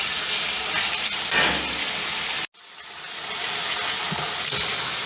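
Tap water running steadily from a faucet into a utility tub, with a sharp knock about a second in. The sound drops out abruptly a little before halfway and fades back in.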